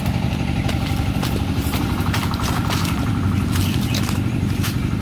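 An engine running steadily at idle, a low even hum, with scattered crackles and clicks of footsteps on dry leaves and twigs.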